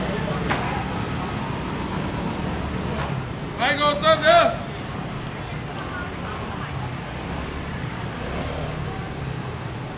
Walking in the traditional market
Rode NT4+Zoom H4n
New Taipei City, Taiwan, 15 March 2012